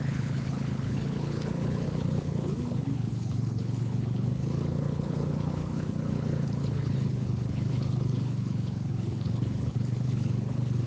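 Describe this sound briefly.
Motor scooter's engine running steadily under way, a constant drone heard from on board the scooter.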